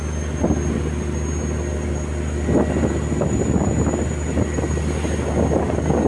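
A fishing boat's engine runs steadily as a low drone, mixed with wind and water noise on deck. The noise grows rougher and more irregular from about two and a half seconds in.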